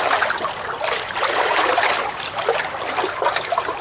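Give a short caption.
Small waves lapping against the hull of a wooden rowing boat.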